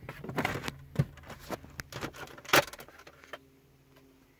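Plastic clicks, knocks and rattling as the Toyota Prius's top dashboard cover is pried up with a plastic trim tool and its clips pop loose, the loudest snap a little under three seconds in. It goes quieter over the last second or so.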